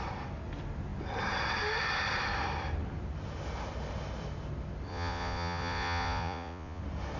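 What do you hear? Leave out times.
A woman breathing audibly while holding a wheel-pose backbend: about four slow, airy breaths.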